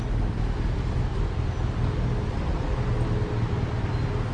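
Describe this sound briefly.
Street traffic on a town road, with cars driving past.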